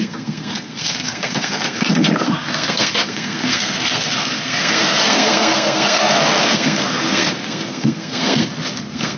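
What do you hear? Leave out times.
Adhesive plastic silkscreen transfer being peeled slowly off a painted board.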